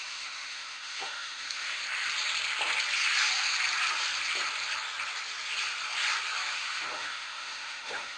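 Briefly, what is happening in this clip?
Pieces of mutton liver sizzling steadily in hot oil and tomato masala in a metal pot, stirred with a spoon, with a few short scrapes of the spoon against the pot.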